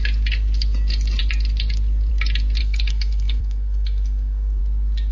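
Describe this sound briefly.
Tempeh sizzling and crackling as it deep-fries in hot oil in a wok, turned with a metal spatula and skimmer.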